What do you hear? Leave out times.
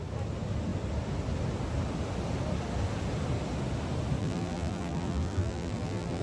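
Steady, unbroken rush of the Amritdhara waterfall pouring over a rock ledge close below.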